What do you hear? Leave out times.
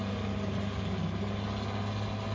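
Diesel engine of a tractor-pulling tractor running steadily at a standstill, throwing thick black smoke.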